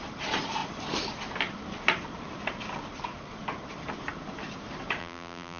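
Long paper scroll crackling faintly in the hands: a dozen or so light, irregularly spaced ticks and crinkles.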